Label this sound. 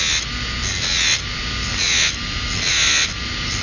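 dental handpiece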